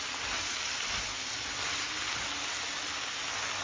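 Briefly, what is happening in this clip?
Noodles and vegetables sizzling in a hot nonstick wok as they are turned with tongs: a steady hiss with a few soft low knocks of the tongs against the pan.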